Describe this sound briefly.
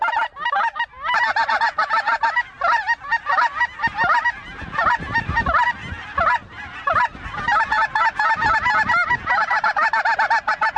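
A large flock of snow geese calling, many birds honking at once in a dense, continuous chorus of short, high, nasal calls.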